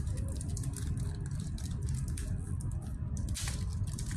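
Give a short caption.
Foil wrappers of Pokémon booster packs crinkling and tearing open while the cards inside are handled: a run of small crackles and rustles.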